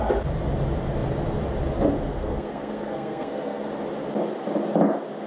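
Low rumble, heaviest in the first two and a half seconds and then dropping away, with a few faint knocks and clicks of hands working on the motorcycle.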